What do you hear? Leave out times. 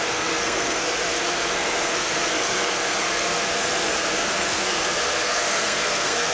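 Mitsubishi Pajero 3.2 DI-D four-cylinder turbodiesel running on a chassis dynamometer under a steady, loud rushing noise.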